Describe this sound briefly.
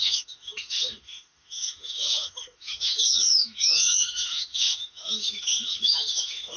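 A large collection of caged exotic finches chirping and calling all at once, a dense, continuous chatter of many small high-pitched calls.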